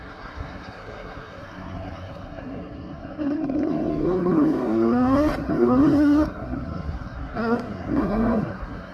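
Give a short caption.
2001 Honda CR125 single-cylinder two-stroke engine run hard in repeated bursts, its pitch climbing and dropping as the gears change.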